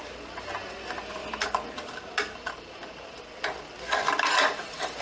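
Circuit-board expansion card being slid along the guide grooves into a gateway's card slot: scattered light ticks and clicks, with a brief scraping rub about four seconds in as the card is pushed home.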